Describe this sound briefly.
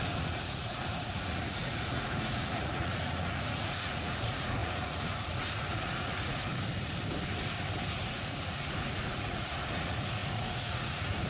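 AMX A-11 jets' Rolls-Royce Spey turbofans running on the ground: a constant, even jet rumble with a steady high whine over it.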